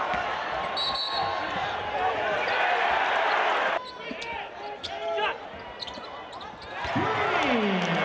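Live game sound of an indoor college basketball game: crowd noise and voices in the arena, with court sounds of the ball and players. It drops suddenly about four seconds in and swells back up about a second before the end.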